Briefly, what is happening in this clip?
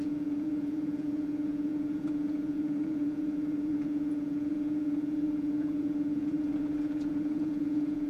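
Steady hum inside a Boeing 777-200's passenger cabin on the ground before takeoff: one constant low tone over an even hiss.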